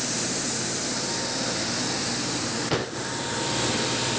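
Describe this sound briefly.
Automatic carpet-washing machine running: a steady motor hum with a fast low pulsing from the rotating brushes, and a hiss of water spraying from the spray bar onto the rug.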